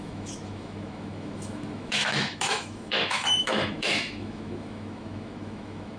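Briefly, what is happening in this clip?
A xiangqi piece set down on the board and a chess clock button pressed.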